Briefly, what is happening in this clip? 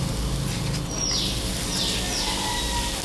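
Thin batter sizzling steadily in a nonstick frying pan over a gas burner, with a few light clicks of a silicone spatula on the pan. Short, high, falling chirps like a small bird's come now and then over the sizzle.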